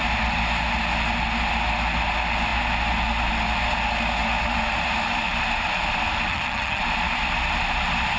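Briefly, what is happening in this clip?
Single-engine light aircraft in flight, its piston engine and propeller running steadily under heavy airflow noise on the outside-mounted camera.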